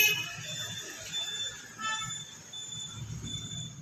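A short horn-like toot, loudest right at the start and fading within about half a second, then a second, shorter toot about two seconds in, over a low steady hum.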